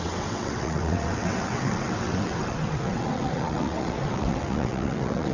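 SRT Light Red Line electric commuter train approaching, a steady rumbling hiss of wheels on rails. A held chord of tones cuts off abruptly just before it.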